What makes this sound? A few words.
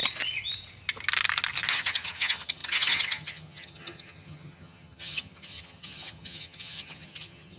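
spray paint can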